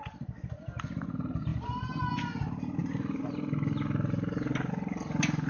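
Motorcycle engine on a homemade four-wheeled buggy idling steadily, a fast, even low pulsing.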